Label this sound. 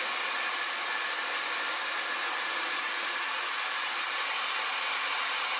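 table saw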